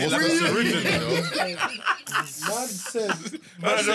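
Men laughing and chuckling amid a few spoken words, with a short hiss a little past halfway through.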